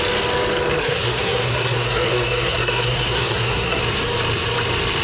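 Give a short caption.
Electric drain-cleaning machine running steadily, spinning a flexible shaft with a chain knocker inside a rainwater pipe clogged with hardened material.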